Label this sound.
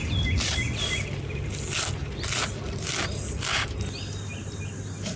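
knife chopping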